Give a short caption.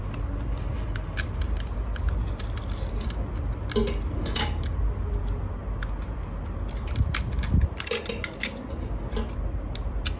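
Small metal clicks and scrapes as a coaxial TV plug and a utility knife are handled while a coax cable is being prepared.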